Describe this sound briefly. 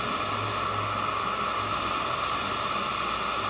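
Small handheld butane torch burning with a steady hiss while its flame preheats a spot on thin aluminum sheet.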